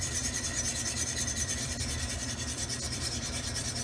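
Cutco wire whisk scraping against the bottom of a stainless steel pan in quick, even strokes, whisking a flour slurry into hot broth to thicken gravy.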